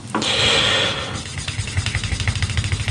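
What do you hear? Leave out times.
Wooden edge burnisher rubbed rapidly back and forth along the dampened edge of a leather piece.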